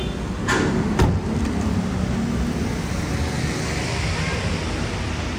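Steady vehicle noise, with a short clatter about half a second in and a sharp knock just after.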